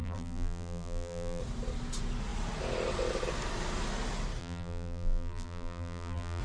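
Mercedes truck's diesel engine running steadily at low speed in manual gear on a steep, twisting mountain road. A rushing hiss swells for about two seconds in the middle.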